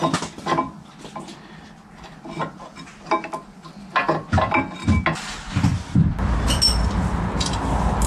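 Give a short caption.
Metal parts and hand tools clinking and knocking as a brake caliper is fitted back over the disc.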